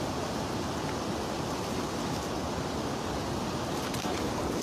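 Steady outdoor wind noise by a river, with a few faint clicks and a short, loud rustle or bump near the end.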